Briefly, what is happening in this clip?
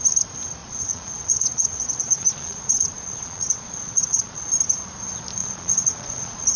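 Insects chirping.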